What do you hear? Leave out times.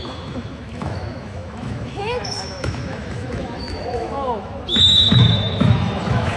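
Sneakers squeaking on a hardwood gym floor and a handball bouncing during play, with players calling out across the hall.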